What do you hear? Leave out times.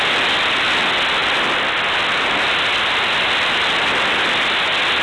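Loud, steady rush of airflow over the microphone of a small camera strapped on top of an unpowered balsa slope glider in flight.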